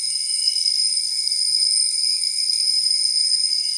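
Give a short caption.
Steady, high-pitched insect drone: several insects calling at once on different pitches, unbroken throughout.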